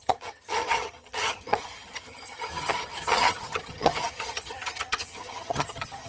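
Drain snake's cable being fed by hand into an opened kitchen sink drain pipe, scraping and rasping against the pipe in short, irregular strokes.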